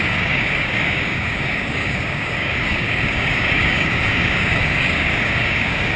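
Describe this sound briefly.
Airflow rushing over a paraglider pilot's helmet-mounted camera microphone in flight: a steady hiss that swells now and then.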